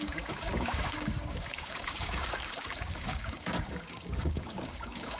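A roped halibut splashing and thrashing in the water against the side of the boat, with two sharp splashing hits, about three and a half seconds in and near the end, over a steady low rumble.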